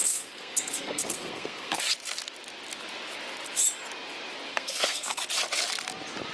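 Small pebbles tipped off a metal shovel into a post hole around a wooden post, clattering and clinking in several short pours: backfilling the post hole with stone.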